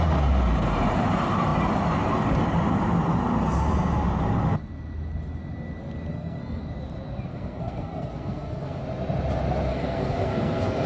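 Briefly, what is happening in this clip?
Traffic noise on a city street.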